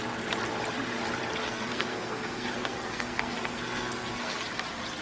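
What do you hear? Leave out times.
Electric motor of an old radio-controlled model boat humming steadily over the rush and splash of water from its wake, slowly growing fainter.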